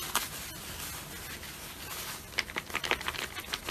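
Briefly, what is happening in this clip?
Soft rustling of a paper tissue as a small plastic squeeze bottle is wiped by hand.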